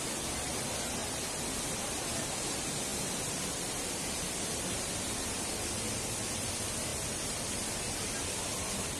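A steady rushing noise that stays even throughout, with no distinct events.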